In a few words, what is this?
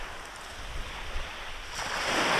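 sea waves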